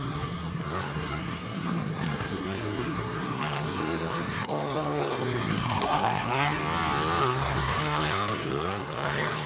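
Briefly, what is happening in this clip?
Racing minibike engines revving hard, their pitch rising and falling again and again as the bikes accelerate, change gear and slow for corners, with more than one engine heard at times.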